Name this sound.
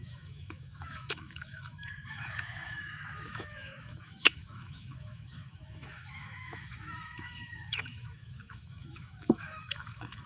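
rooster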